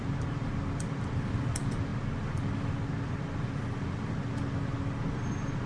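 Steady low background hum, with a few faint light clicks from small plastic and metal gearbox parts being handled, mostly in the first half.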